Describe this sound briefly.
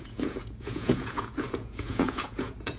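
Hands squeezing and kneading slime, popping and crackling.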